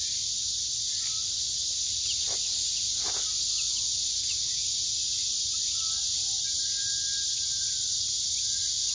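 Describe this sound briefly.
Steady, high-pitched chorus of cicadas, with short, scattered peeps from young chicks pecking about.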